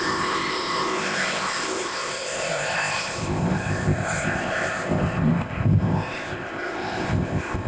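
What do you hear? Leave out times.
Sport motorcycles riding fast through a bend one after another, their engine notes rising and falling as they rev up and back off.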